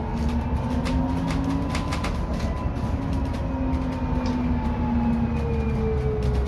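BYD K9U electric bus's traction motor whining as the bus drives, the pitch gliding up and then falling near the end as it slows. Underneath are low road rumble and interior clicks and rattles.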